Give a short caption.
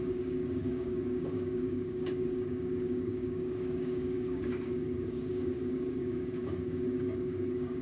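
A steady mechanical hum fills the kitchen while food is stir-fried in a wok on a gas stove, with a metal spatula scraping and clinking against the pan a few times.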